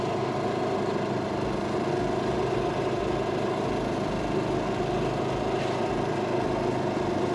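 A fishing boat's engine idling, a steady drone that holds the same pitch throughout.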